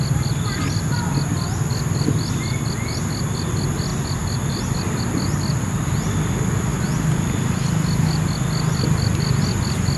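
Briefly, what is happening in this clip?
Insects calling: a steady high drone from several insects.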